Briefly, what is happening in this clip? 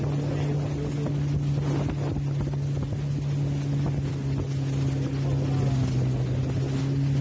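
Jet ski engine running steadily at speed.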